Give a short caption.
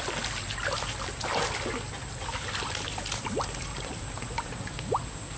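Young macaques swimming and splashing in a pool.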